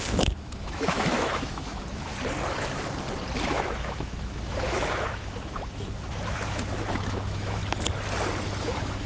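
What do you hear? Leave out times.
Wind buffeting the microphone in uneven gusts over a steady low hum.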